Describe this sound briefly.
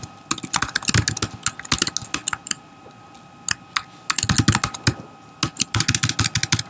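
Typing on a computer keyboard.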